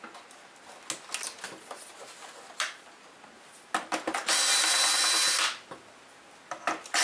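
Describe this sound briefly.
Light clicks and knocks of parts and tools being handled.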